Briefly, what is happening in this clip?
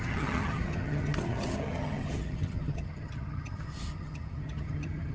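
Cabin sound of a 2012 Dodge Grand Caravan minivan driving slowly at low engine speed: a steady low engine and road rumble.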